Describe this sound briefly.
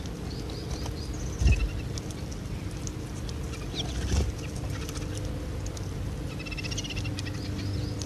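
Small finches feeding on scattered seed close by: soft high chirps and twitters with faint ticks, and a few short low thumps and flutters.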